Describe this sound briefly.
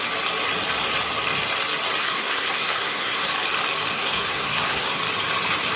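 Bathtub faucet running, water pouring steadily into the tub. It starts abruptly at the outset and holds at a constant level.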